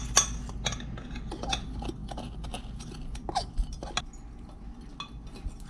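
Spoon stirring dry cake mix of flour, sugar and cocoa powder in a ceramic mug, with irregular clinks and scrapes against the mug's inside.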